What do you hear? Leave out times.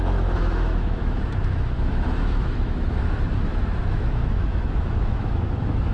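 Riding a Honda SH150i scooter in city traffic.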